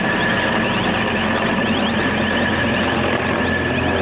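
Mi-10 heavy-lift helicopter flying overhead: its five-blade main rotor and twin turboshaft engines running, with a steady high turbine whine over the rotor noise.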